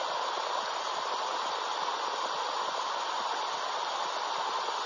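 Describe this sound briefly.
Womb sound: a steady, even whooshing hiss with no heartbeat or other beat.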